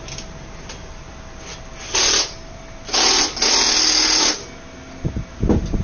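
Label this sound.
impact wrench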